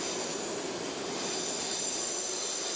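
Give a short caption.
Ezh3 (Em-508T) metro train running in a tunnel, heard from inside the car: a steady loud rumble of the running train.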